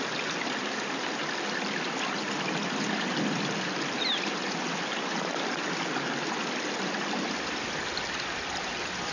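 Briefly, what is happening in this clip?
Shallow creek water running and trickling steadily.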